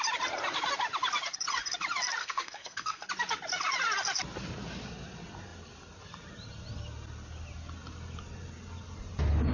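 Rapid, high-pitched animal squeals and chirping calls, many overlapping, in the first half. After an abrupt change about four seconds in, only a quieter low steady hum remains.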